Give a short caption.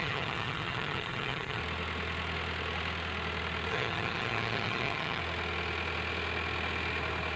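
Powertrac Euro 55 tractor's diesel engine running steadily under load while its rotavator churns through wet paddy mud.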